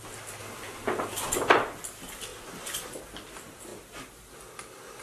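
Footsteps across a floor strewn with trash, with light clatter and knocks from debris underfoot and one sharp knock about one and a half seconds in.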